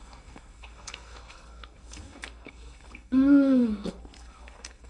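Close-up chewing and lip-smacking of soft pulled-pork tacos in flour tortillas: small wet clicks and smacks throughout. About three seconds in, one of the eaters makes a short voiced sound that rises then falls in pitch.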